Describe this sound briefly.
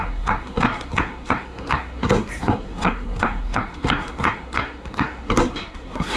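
Chef's knife dicing cucumber on a bamboo cutting board.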